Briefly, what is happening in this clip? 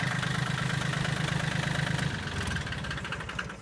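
John Deere 770 compact tractor's three-cylinder diesel engine running steadily.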